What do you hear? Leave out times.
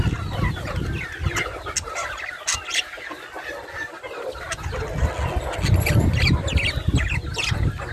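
Japanese hagoromo budgerigars chattering: a busy run of short chirps and warbles.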